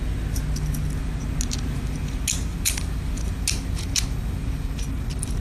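Small clicks and ticks of RC helicopter tail rotor hub parts, metal and plastic, being handled and turned in the fingers after their bearings have been greased, with four sharper clicks around the middle.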